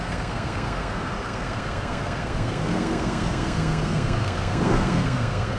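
Steady traffic and vehicle noise, with brief low pitched sounds rising and falling about three and again about four and a half seconds in.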